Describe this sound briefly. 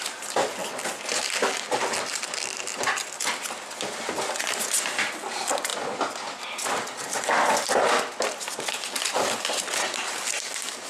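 Printed packet of a toy set being crinkled and worked open by hand.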